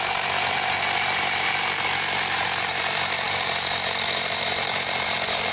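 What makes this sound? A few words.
rotary hammer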